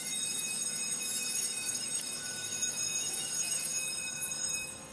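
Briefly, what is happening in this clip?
Shrill metallic squeal of railway wheels.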